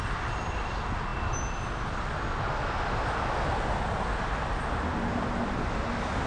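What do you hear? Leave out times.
Steady rushing noise of a bicycle ride, mostly wind buffeting the microphone, heaviest in the low rumble and continuing without a break.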